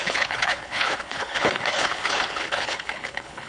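Butter being sliced with a knife on butcher paper and its paper wrapper handled: a run of irregular soft paper rustles and light knife taps.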